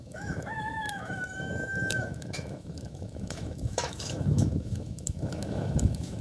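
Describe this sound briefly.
Wood fire crackling and popping in a metal fire stove.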